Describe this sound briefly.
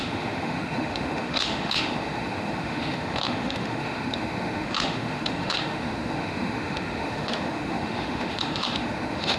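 Rubik's cube being twisted by hand: sharp, irregular clicks as the layers turn, sometimes two in quick succession, over a steady faint hiss.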